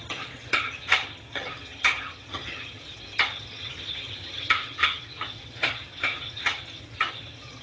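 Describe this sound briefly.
Green chillies frying in hot oil in a metal kadai, a low steady sizzle, while a metal spoon stirs them and clinks and scrapes against the pan.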